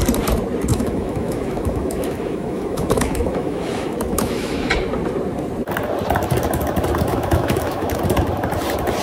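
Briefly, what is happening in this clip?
Fingers typing on a laptop keyboard: a quiet, uneven run of quick key clicks.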